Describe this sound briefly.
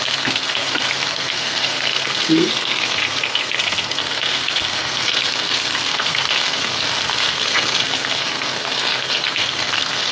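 Panko-breaded shrimp deep-frying in a pan of hot oil: a steady, dense crackling sizzle full of fine pops.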